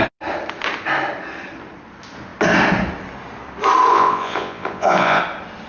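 A man breathing hard under exertion during a dumbbell burpee-press set: short, forceful breathy exhalations, three of them in the second half, with a sharp knock about half a second in.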